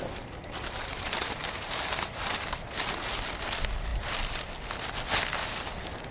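Dry fallen leaves crackling and rustling as a gloved hand works through the leaf litter to pick a young wild plant, in a run of irregular crinkly bursts.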